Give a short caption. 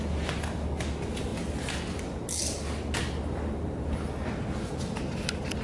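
Hands handling vinyl wrap offcuts: a string of short rustles and crinkles with small clicks.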